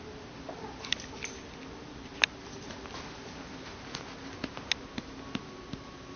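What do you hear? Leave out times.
A kitten meowing faintly now and then. Scattered sharp clicks and a few brief rustling bursts come through between the calls.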